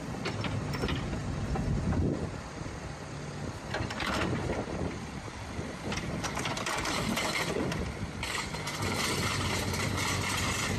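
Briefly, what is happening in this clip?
Kubota KX155-3SZ mini excavator's diesel engine running and rising in load as the machine moves its hydraulics and turns.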